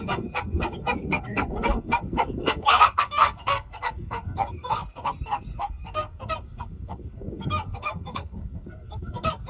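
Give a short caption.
Chickens clucking and squawking, with a rooster crowing.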